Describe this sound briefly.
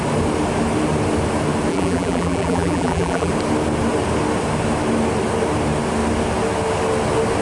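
Saab 2000's Rolls-Royce AE 2100A turboprop engines and propellers heard from inside the cabin while taxiing: a steady drone with several steady tones.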